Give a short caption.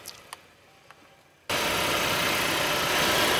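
Car tyre rolling over small objects on asphalt and crushing them, with clusters of sharp cracks and pops.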